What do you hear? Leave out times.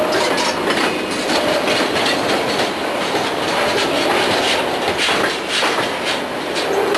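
Freight cars rolling past close by: a steady rumble of steel wheels on rail, with the repeated clicks of wheels crossing rail joints.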